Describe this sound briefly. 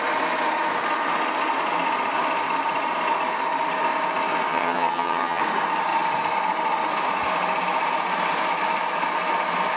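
KLOPP knee-type milling machine running, its spindle and gear drive giving a steady, dense mechanical whir and rattle with a constant high hum.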